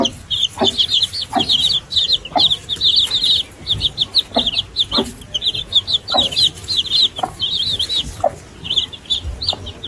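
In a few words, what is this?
chickens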